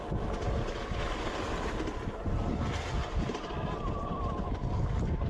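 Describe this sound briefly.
Wind buffeting the microphone while riding an Arctic Leopard electric bike off road.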